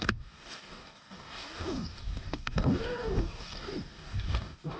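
A nylon tent's zipper is pulled open in a few drawn-out rasps that rise and fall in pitch, with clicks and rustling of the tent fabric as someone climbs out.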